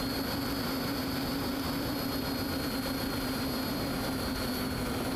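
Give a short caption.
TBS Discovery quadcopter's four NTM brushless motors and propellers running steadily in flight, heard through the camera on the craft: a loud buzzing whine over a rushing of air, its pitch shifting slightly now and then.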